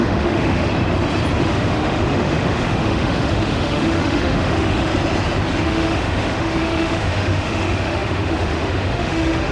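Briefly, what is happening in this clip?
Freight train of double-stack container well cars rolling past steadily, steel wheels running on the rails.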